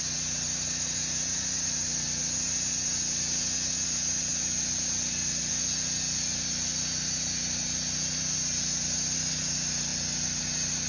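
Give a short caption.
Norwood portable bandsaw mill running under load, its gas engine holding a steady speed while the band blade saws through a log with a high hiss.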